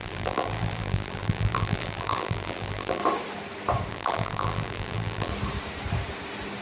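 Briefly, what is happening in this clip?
A metal spoon scooping vanilla ice cream and knocking against a stainless-steel mixer-grinder jar.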